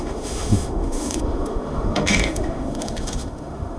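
Plastic jar of marshmallow creme being handled and opened: a series of faint clicks and scrapes, the sharpest about two seconds in.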